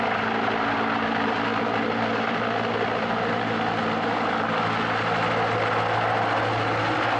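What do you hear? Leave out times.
CH-53E Super Stallion heavy-lift helicopter running loud and steady.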